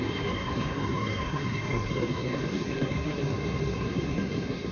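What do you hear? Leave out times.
GWR Class 800 intercity express train pulling away past the platform: a continuous rumble from its wheels on the track, with a steady whine that fades as it moves off. Two sharp clicks.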